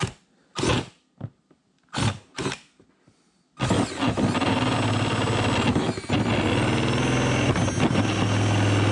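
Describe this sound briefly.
Clicks and knocks of the tool being handled and positioned.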